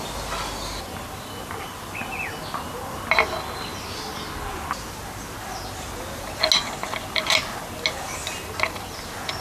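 Small steel drill parts clicking and tapping against the cast housing of a Leytool hand drill as they are fitted by hand. There are a few short sharp clicks, the loudest about six and a half seconds in, with several more over the next two seconds.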